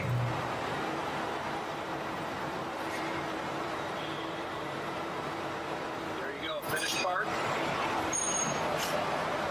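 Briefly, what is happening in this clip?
Soundtrack of a hydroforming demonstration video played back over a hall's speakers: steady machine noise with a faint constant hum.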